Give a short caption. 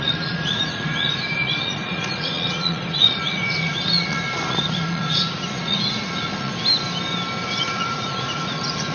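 Bird and insect ambience.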